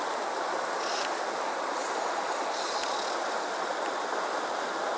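Shallow river current running steadily, with a few faint clicks.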